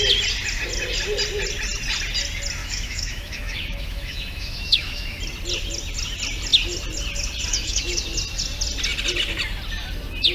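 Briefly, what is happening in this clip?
Small birds chirping and twittering in quick high trills.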